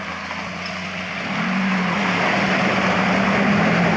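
Lada Samara (VAZ-2115) sedan's engine running steadily under load as the car wades through a deep muddy puddle, with muddy water splashing and churning around the wheels; the splashing and engine grow louder about one and a half seconds in.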